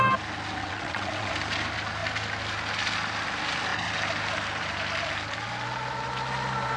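A car's engine running at night, its steady hum growing stronger about halfway through as the car comes on; a single click about a second in.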